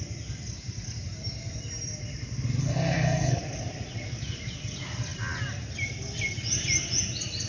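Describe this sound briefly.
Small birds chirping in quick bursts of short high notes over a steady low background hum.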